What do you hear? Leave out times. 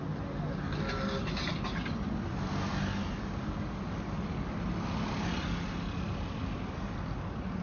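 Steady road and engine rumble heard from inside a moving car's cabin.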